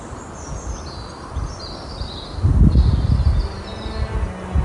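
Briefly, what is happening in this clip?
Woodland ambience: small songbirds calling and singing, including rapid trills, over a steady background hiss of wind and outdoor noise.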